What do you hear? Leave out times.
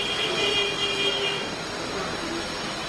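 A train passing, its wheels squealing: a rumbling noise that builds and stays loud, with high steady squeals that start and stop several times over it.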